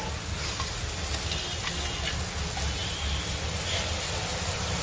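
Mutton frying faintly in a pan over a steady low hum, with a few light ticks as the plastic chopper bowl is tipped and tapped over the pan.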